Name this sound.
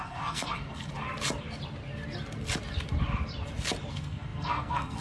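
cleaver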